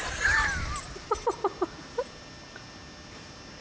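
An animal giving a quick run of about five short, high yips, starting about a second in, after a second of faint noise.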